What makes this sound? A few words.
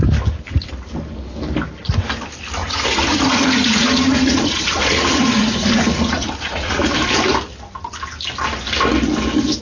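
wrung water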